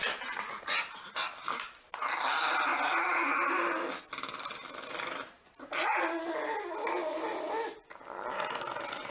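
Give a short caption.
Pug growling in two long, rasping stretches, with a short, sharp, louder outburst between them.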